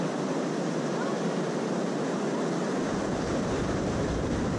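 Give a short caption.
Pacific surf breaking on a beach: a steady wash of waves.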